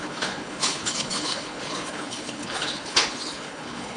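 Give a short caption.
Scattered light clinks and scrapes, about seven in all.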